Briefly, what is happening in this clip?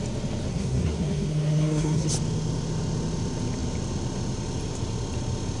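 Automatic car wash heard from inside the car's cabin: steady spray and machinery noise against the car.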